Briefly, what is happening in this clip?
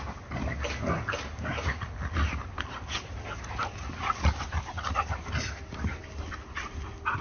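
Two dogs, an Irish Setter and a Border Collie cross, play-fighting.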